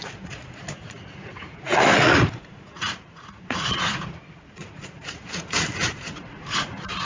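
Stiff paintbrush scrubbing a wet grey filler mixture into a textured cobblestone surface and a crater, in short scratchy strokes. About halfway through, the brush scrapes inside the small pot holding the mix, with a sharp click. A louder half-second rush of noise comes about two seconds in.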